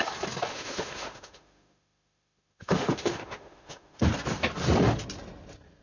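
Rustling and knocking of gift boxes and packaging being handled and moved, with one louder knock about four and a half seconds in. The sound drops out completely for about a second, around one and a half seconds in.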